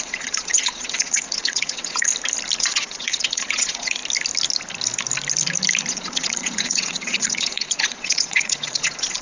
Sound effects > Objects / House appliances
pets water fountain thirst
A cat water fountain near a refrigerator hum.
bubbling, flow, fountain, liquid, water